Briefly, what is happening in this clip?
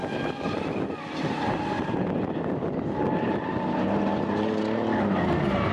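Engines of two drift cars revving up and falling back again and again as they slide sideways through the corners, with tyres squealing.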